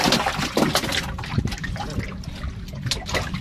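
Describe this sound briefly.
Water splashing and trickling beside a small wooden canoe.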